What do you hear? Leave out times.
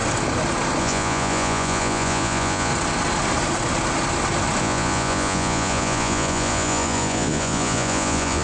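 Double-decker bus engine idling close by at the kerb, over the steady noise of city street traffic.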